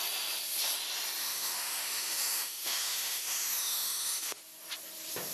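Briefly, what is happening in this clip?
Plasma cutter cutting through a steel I-beam.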